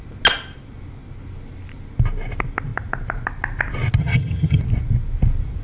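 Eclectus parrot's beak against a microphone: one sharp, loud tap about half a second in, then from about two seconds a quick, even run of small clicks, about seven a second, over a low rumble as the beak works at the mic's grille, with scattered clicks after.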